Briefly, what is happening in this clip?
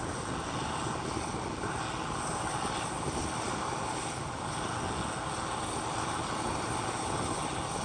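Gleaner combine harvester running steadily in a wheat field with an even engine and threshing hum.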